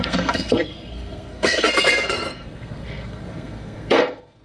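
Clatter of small containers and odds and ends being handled on a cluttered shelf: a quick run of knocks and clicks, a ringing clink about two seconds in, and one sharp knock about four seconds in.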